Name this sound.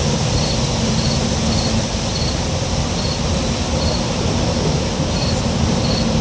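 cricket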